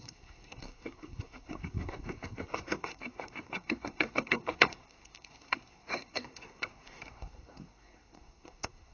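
A rapid run of small metallic clicks, several a second, from a screwdriver working fasteners on the engine's airbox and fittings. It stops about four and a half seconds in and gives way to a few scattered single clicks.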